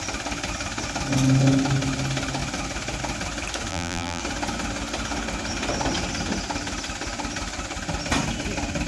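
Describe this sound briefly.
Mitsubishi Canter dump truck's diesel engine running steadily at low revs while the emptied tipper body comes down and the truck moves off.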